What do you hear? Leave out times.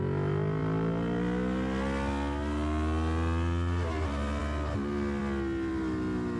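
Yamaha MT-03's 321cc parallel-twin engine through an SC-Project full exhaust, heard while riding. The engine pitch climbs and drops again and again as the bike accelerates, shifts and backs off.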